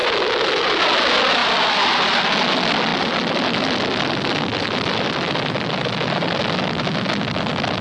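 Lockheed SR-71 Blackbird's two jet engines at takeoff power, a loud, steady rushing noise as the aircraft rolls down the runway and climbs out. The sound turns deeper and duller in the second half as the aircraft draws away.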